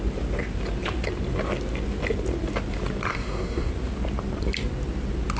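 Close-miked chewing of baked penne with melted mozzarella cheese: soft, wet mouth sounds broken by many small clicks. A single sharper click stands out a little before five seconds in.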